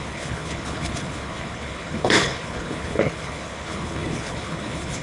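Two sharp knocks over a steady background hiss: a loud one about two seconds in and a softer one a second later, with a few faint ticks between.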